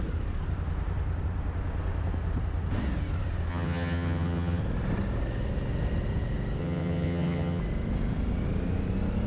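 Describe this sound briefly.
Suzuki V-Strom motorcycle engine running in city traffic under a heavy low rumble.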